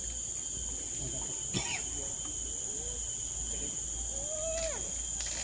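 Steady, high-pitched chorus of tropical forest insects, with a single sharp knock about one and a half seconds in.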